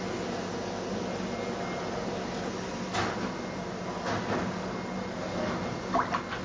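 Steady background hum with a few short, soft scratches and dabs of a watercolour brush working paint onto paper, around the middle and near the end.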